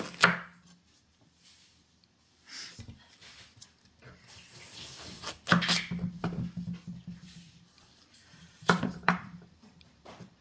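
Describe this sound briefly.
Chef's knife cutting a round green squash on a wooden cutting board.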